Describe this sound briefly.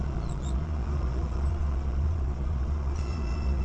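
Cessna 172 Skyhawk engine at idle power during the landing flare and touchdown, a steady low drone mixed with wind rush, heard inside the cabin.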